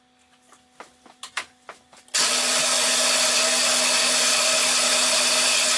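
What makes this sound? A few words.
milling machine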